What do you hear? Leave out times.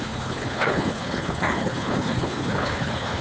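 Hitachi Zaxis 470 excavator's diesel engine running steadily under load while its ripper tooth tears through layered rock.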